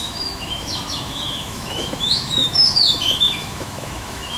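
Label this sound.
bird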